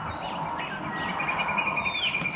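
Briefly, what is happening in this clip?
Several birds calling faintly and on and off, short chirps and quick down-slurred whistles, over a soft low hum.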